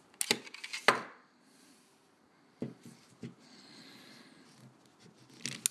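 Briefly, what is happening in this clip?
Black semi-automatic pistol being handled: sharp clicks and clacks as its magazine and slide are worked.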